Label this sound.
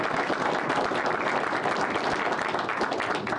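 applause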